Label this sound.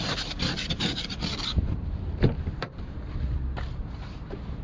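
ice scraper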